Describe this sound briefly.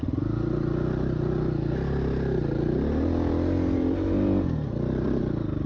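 2018 KTM 350 EXC-F's single-cylinder four-stroke engine being ridden hard.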